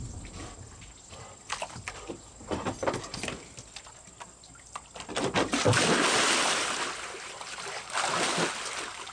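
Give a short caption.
A black dog diving and swimming in a stock-tank pool after a sunken Kong toy: water splashing and sloshing in uneven bursts.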